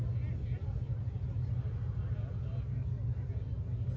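Drag-racing cars' engines idling at the starting line, a steady deep rumble that holds without revving up or launching.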